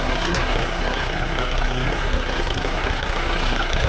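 Mahindra Thar's engine running at low speed as the off-roader crawls over a rough, stony track, with a few brief clicks about half a second in.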